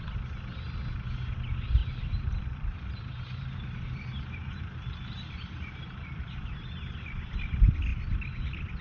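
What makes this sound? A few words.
birds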